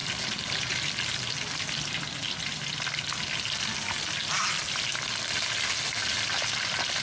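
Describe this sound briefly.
Crumb-coated chicken wings deep-frying in hot soybean oil in a wok.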